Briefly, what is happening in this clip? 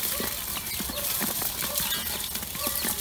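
A brood of Pekin ducklings peeping continuously.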